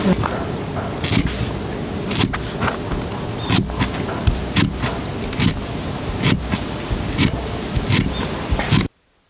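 Cleaver slicing lemongrass on a wooden chopping board: sharp knocks of the blade striking the board, about one a second, that cut off suddenly near the end.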